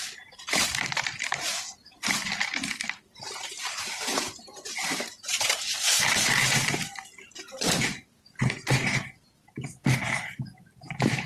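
Dry red dirt crumbled and squeezed by hand in a container: irregular bursts of gritty crunching and powdery trickling, with a few sharper cracks of clods breaking near the end.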